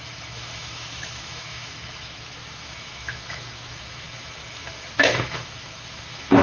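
Chicken, onion and mushrooms frying quietly in a pan, a faint sizzle over a low steady hum. Two sharp knocks come near the end, about a second apart.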